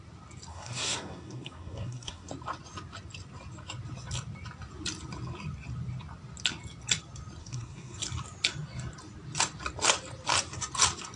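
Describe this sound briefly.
Close-up eating sounds of rice and vegetables eaten by hand: wet chewing and lip smacks, with fingers squishing rice on a steel plate.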